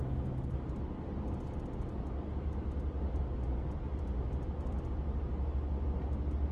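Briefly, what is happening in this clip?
Inside a car cruising at highway speed: steady engine and tyre rumble, with a faint engine hum that drifts in pitch.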